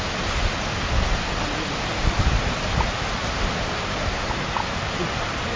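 Wind buffeting the camera's microphone in a pine forest: an irregular low rumble over a steady outdoor hiss, with a few faint high ticks.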